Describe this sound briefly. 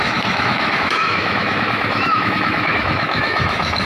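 Engine of a trailer-mounted borewell drilling rig running steadily with a fast, even pulse, with a few sharp metallic clinks.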